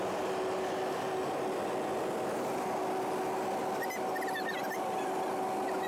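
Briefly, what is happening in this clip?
Single-engine propeller plane's engine and propeller running loudly, with a whooshing rush of air.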